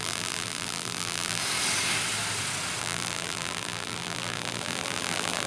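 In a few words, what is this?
traffic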